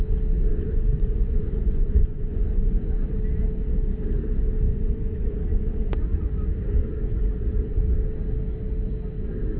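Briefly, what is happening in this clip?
Airbus A321neo cabin noise while taxiing on the engines at idle.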